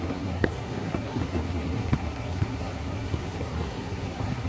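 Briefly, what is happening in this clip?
A steady low mechanical hum, like a small motor running.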